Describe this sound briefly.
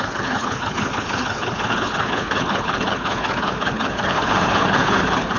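John Deere 730 two-cylinder diesel tractor engine running under way, with an even, rapid putt from its two cylinders.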